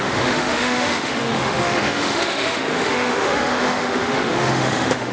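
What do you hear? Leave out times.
A pack of dirt-track stock cars racing together at speed, their engines blending into one steady, loud drone.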